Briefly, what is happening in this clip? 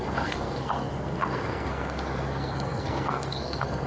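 Wild boar piglets rooting and moving about in forest litter: scattered sharp snaps and crackles of twigs and leaves. Small birds chirp in short high notes throughout, over a steady low hum.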